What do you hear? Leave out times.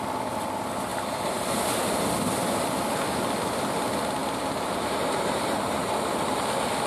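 Fishing-boat engines running with a steady hum over the wash of surf on rocks.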